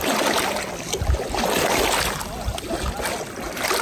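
Water sloshing and lapping in an uneven splashy wash, with a few low bumps.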